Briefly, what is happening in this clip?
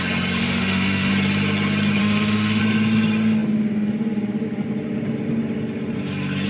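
Datsun 280Z's straight-six on straight pipes, heard from inside the cabin while driven hard.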